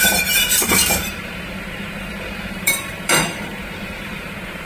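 A utensil stirring coconut milk in a stainless steel pot, scraping and clinking against the metal for about the first second. Then two sharp clinks on the pot about three seconds in.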